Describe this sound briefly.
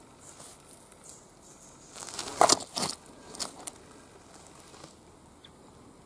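Quartz rocks being picked up and handled over stony, leaf-littered ground: a few light knocks, scrapes and crunches of rock and fragments.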